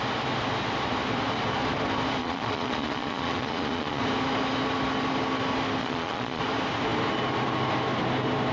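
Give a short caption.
Running noise inside a JR Kyushu 813-series electric train car under way: steady wheel-and-rail noise with steady motor tones.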